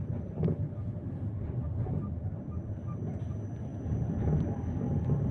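Tram in motion heard from inside the car: steady rumble of the wheels running on the rails, with a sharp click about half a second in.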